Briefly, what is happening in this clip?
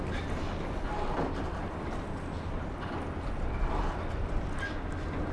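Scattered metallic clanks and knocks from the steel of the tug-barge unit Defiance and Ashtabula as it passes.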